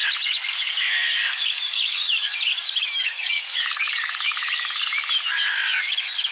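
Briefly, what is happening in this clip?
Lesser spotted woodpecker drumming.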